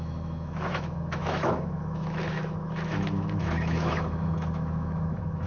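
A few short knocks and rustles of things being handled, with one sharp clunk about one and a half seconds in, over a steady low hum.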